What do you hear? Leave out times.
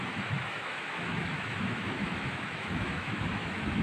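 Heavy rain pouring steadily, with an irregular low rumble underneath.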